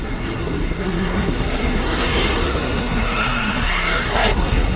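Snowmobile engine revving up as it accelerates, its whine climbing steadily in pitch over a low rumble, then cutting off near the end amid a few sharp knocks.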